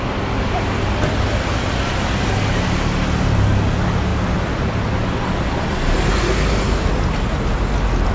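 Steady city street traffic at an intersection: car engines and tyres, with a low engine hum that swells a few seconds in and a deeper rumble near the end.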